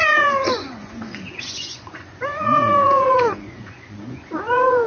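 Tabby cat meowing three times: a falling meow, then a longer one about a second long, then a short meow near the end that rises and falls.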